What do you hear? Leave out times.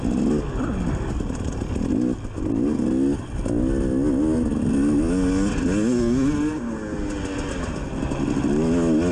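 A 250 cc enduro dirt bike's engine revving up and down over and over as the rider works the throttle on a rough trail, with the bike clattering over the ground.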